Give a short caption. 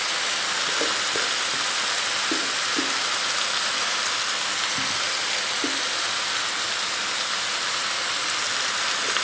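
Freshly washed, wet spinach sizzling steadily in hot oil and frying onions in a pan.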